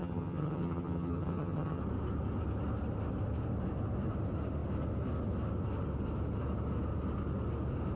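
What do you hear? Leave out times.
Bizon Z056 combine harvester running steadily at working speed while harvesting triticale: a loud, unchanging rumble of the diesel engine and threshing machinery.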